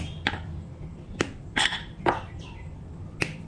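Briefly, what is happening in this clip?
Milk chocolate bar snapped into squares by hand and the pieces dropped into an empty non-stick saucepan.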